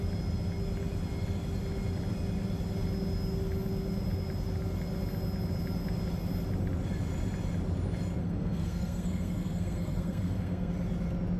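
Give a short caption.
Diesel-electric banking locomotive running under load, a steady loud engine drone heard from its cab.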